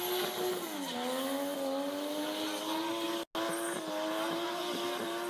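A drift car's engine held at high revs while its rear tyres spin and squeal across the tarmac. The engine note dips about a second in and then climbs slowly back. The sound cuts out for an instant about halfway through.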